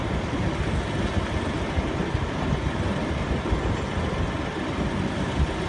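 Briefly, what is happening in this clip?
Car driving along a country road: steady rumbling road and wind noise.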